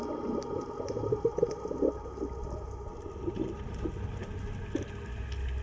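Underwater sound picked up by a camera in its housing: a steady low rumble with a faint constant hum above it and scattered faint ticks and crackles.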